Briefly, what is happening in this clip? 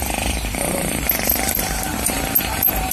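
Domestic cat purring steadily while having its chin scratched.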